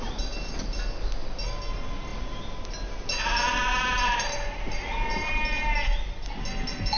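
Causses du Lot sheep bleating twice, each bleat about a second long, around the middle, over the steady tinkling of small bells.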